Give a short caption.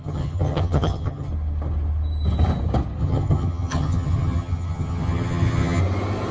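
Diesel garbage truck running.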